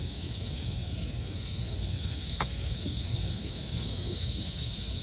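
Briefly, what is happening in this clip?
Dense chorus of Brood X periodical cicadas.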